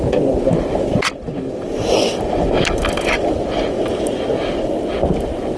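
Steady low rumble of wind and water around a small boat adrift, broken by a few sharp clicks and knocks from the fishing rod and reel being handled, the loudest about half a second in and about two and a half seconds in.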